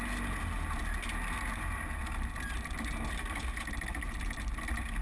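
Land Rover Defender driving slowly along a rough track, heard from inside the cab: a steady low engine and drivetrain rumble with a few short knocks and rattles over the bumps.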